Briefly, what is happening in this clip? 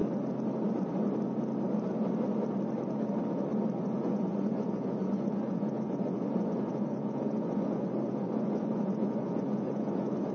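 Steady drone of the Let L-410 UVP-E20's turboprop engines and propellers heard inside the passenger cabin: an unbroken hum with a strong low tone and a dense rushing noise over it.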